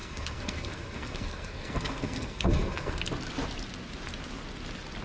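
Light rain, with irregular drops ticking close by over a soft steady hiss, and one heavier thump about two and a half seconds in.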